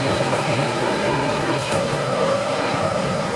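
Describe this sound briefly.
Hitachi compact excavator running: a steady diesel engine and hydraulic sound while the boom and grapple work.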